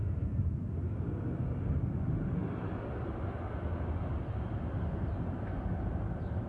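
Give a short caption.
Street tram running along its track, heard as a steady rumble with traffic noise.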